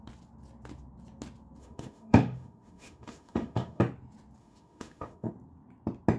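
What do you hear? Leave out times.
Tarot cards being handled on a table: a scattered run of light clicks and taps.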